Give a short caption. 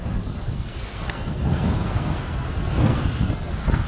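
Wind rushing over the camera microphone while skiing downhill, rising and falling with speed, mixed with the hiss and scrape of skis carving on packed snow.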